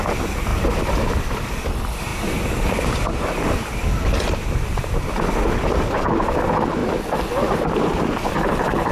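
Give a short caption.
Mountain bike descending a dirt forest trail: wind buffeting the camera microphone over the rolling of the tyres on dirt and leaves, with frequent rattles and knocks from the bike over bumps.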